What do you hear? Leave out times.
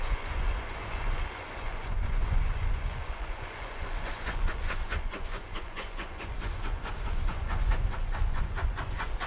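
Steam locomotive approaching and passing.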